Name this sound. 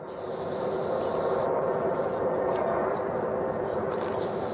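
helicopter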